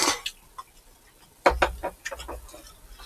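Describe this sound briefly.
Eating at the table.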